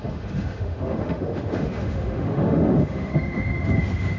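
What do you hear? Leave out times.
Double-stack intermodal freight train passing close by.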